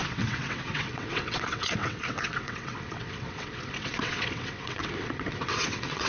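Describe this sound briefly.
Pembroke Welsh corgi biting and chewing raw cabbage leaves.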